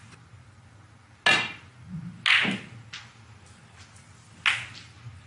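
Snooker balls clacking on the table: two sharp clacks about a second apart, then a third about two seconds later.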